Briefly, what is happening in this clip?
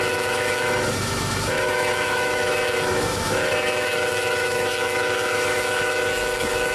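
Rumble of a passing diesel freight train.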